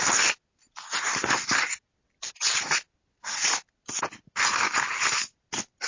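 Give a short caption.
Short, irregular bursts of rustling and scraping close to the microphone, about eight or nine of them, with dead silence between them.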